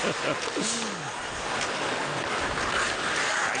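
Ice hockey arena sound during play: crowd noise that swells from about one and a half seconds in, mixed with skates on the ice. A man's voice and a short laugh come at the start.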